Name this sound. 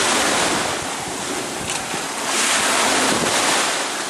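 ocean waves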